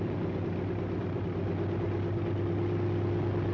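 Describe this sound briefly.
Propeller aircraft's radial piston engine running at a steady speed while its cylinders are fogged with hot preservative oil vapour for storage. It gives an even drone with a constant low hum.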